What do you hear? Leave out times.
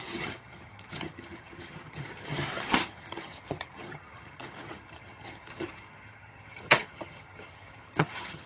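Kitchen knife slitting and scraping along packing tape on a cardboard box, in a run of irregular scratchy strokes, with a few sharp knocks from the box being handled.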